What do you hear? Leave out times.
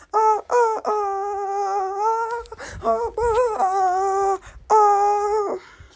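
Wordless singing in a high voice: long, held notes that bend up and down, in phrases separated by short breaks.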